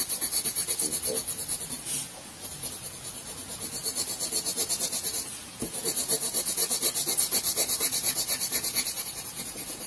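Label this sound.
coloured pencil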